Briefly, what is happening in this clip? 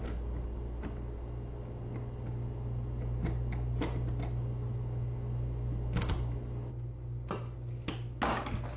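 Scattered sharp metallic clicks and knocks from a door's deadbolt lock being worked.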